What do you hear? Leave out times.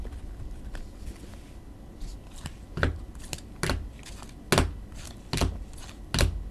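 Trading cards in rigid plastic toploader holders clacking against one another as they are moved one at a time from a stack.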